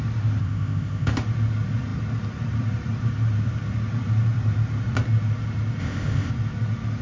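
A steady low hum with two sharp light clicks, about half a second in and about four and a half seconds in.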